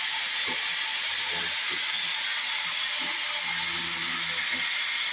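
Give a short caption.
Handheld electric saw cutting into the face of damaged old bricks, recessing them to take brick slips.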